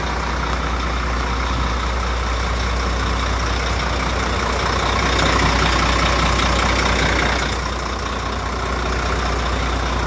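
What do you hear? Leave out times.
DAF CF 75 310 truck's diesel engine idling steadily, a constant low hum.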